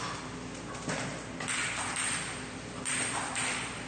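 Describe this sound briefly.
Table tennis ball bouncing.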